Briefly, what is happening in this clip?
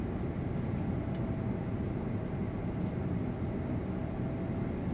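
Cabin noise inside an ANA Boeing 787-9 airliner in flight: the steady rush of its Rolls-Royce Trent 1000 jet engines and the airflow past the fuselage, with a faint tone that slowly wavers up and down.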